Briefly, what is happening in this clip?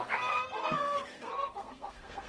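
Chickens clucking: a quick run of short clucks.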